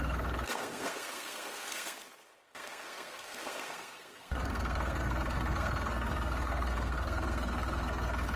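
Heavy water gushing from a tubewell outlet pipe into a concrete tank, over a steady low rumble. The sound drops to a quieter, thinner rush about half a second in, then comes back at full level about four and a half seconds in.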